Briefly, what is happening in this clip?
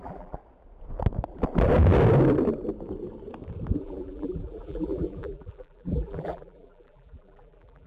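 Pool water splashing and gurgling around a swimmer and a camera that dips in and out of the water.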